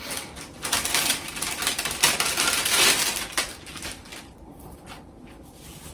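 Sheets of paper and cardstock rustling and crinkling as they are handled, with quick light clicks mixed in, from about half a second in until about four seconds in.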